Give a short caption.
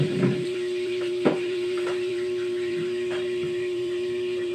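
A steady electrical hum throughout.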